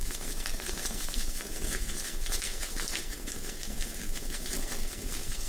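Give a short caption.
Dry spice rub being shaken from a shaker bottle onto a raw pork butt.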